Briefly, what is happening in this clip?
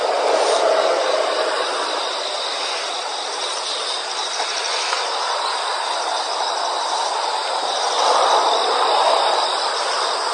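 Outdoor background sound.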